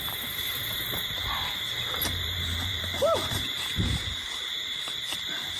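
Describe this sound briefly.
Steady high-pitched chorus of insects calling.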